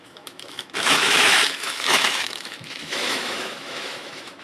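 Empty foil trading-card pack wrappers being crumpled up by hand: loud crinkling about a second in, again at about two seconds, and more softly just after three seconds.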